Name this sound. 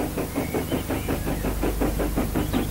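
train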